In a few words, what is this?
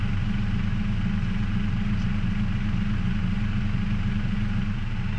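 engine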